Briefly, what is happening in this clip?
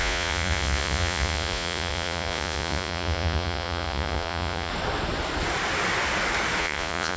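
Steady background noise with a low rumble on the microphone and faint, indistinct voices.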